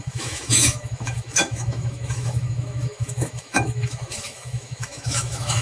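Metal spoons scraping and clinking against dishes while the tofu-and-flour batter is scooped and shaped for frying. There is a brief loud scrape just after half a second in and a sharp clink about one and a half seconds in, over a steady low hum.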